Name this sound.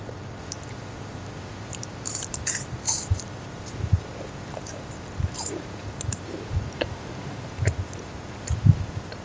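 clicks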